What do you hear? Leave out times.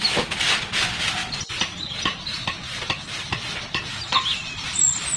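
A stiff stick broom sweeping dry leaves over bare dirt in repeated swishing strokes, with birds chirping and a few sharp knocks.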